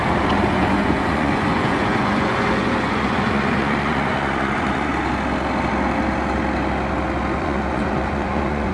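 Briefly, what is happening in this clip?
Motor grader's diesel engine running steadily with a deep, even rumble.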